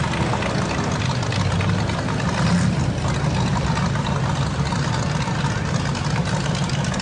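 Pontiac GTO's V8 engine idling steadily with a low, even tone.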